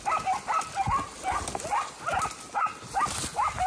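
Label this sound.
dog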